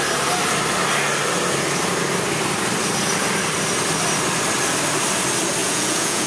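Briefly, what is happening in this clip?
Street traffic noise dominated by motor scooters running past, a steady, unbroken wash of engine and road noise.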